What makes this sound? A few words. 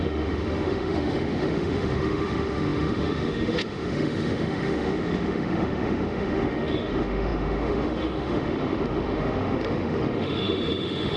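traffic; deep fryer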